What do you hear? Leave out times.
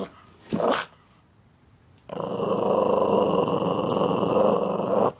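Small dog growling and snarling in repeated bouts while it plays with a ball during fetch, with knocks and scrapes as it mouths the ball.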